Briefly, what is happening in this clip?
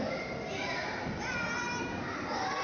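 Children's voices and chatter in a large indoor play hall.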